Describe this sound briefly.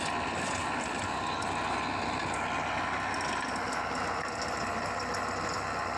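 Swaraj 744 XT tractor's three-cylinder diesel engine running steadily under load as it drives a Mother's Land 5.5-foot rotary tiller through its 540 rpm PTO, the tiller blades churning through the soil.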